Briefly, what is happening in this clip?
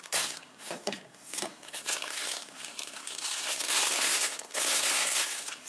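Cardboard box and plastic bag packaging being handled as a hair dryer is unboxed: irregular crinkling and rustling of plastic wrap, with cardboard flaps being pulled open.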